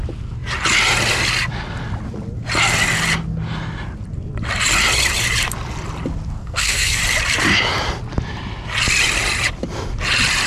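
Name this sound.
breathing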